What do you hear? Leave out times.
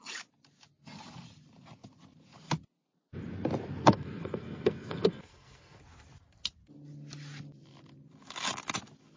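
Handling sounds from fitting and filling car organizers: plastic and fabric scraping and rubbing, with many short clicks and knocks.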